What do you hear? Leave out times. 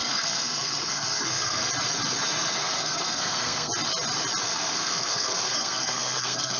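Countertop blender running steadily at full speed, grinding dry puppy kibble pellets down to a powder. A loud, even whir with a rattling grind.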